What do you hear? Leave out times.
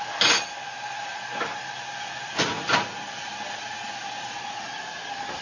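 Steady steam hiss with a constant whistling tone from a live-steam locomotive standing under steam.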